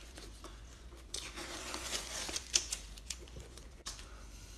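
Blue painter's masking tape being peeled off the edges of watercolour paper: a ripping, crackling noise that swells about a second in and lasts around two seconds, with a few sharp snaps.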